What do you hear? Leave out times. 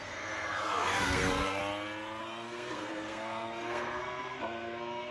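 MotoGP racing motorcycles at full throttle on the straight.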